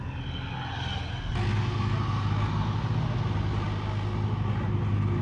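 A nearby engine running steadily at idle with a low hum. It gets louder and fuller about one and a half seconds in.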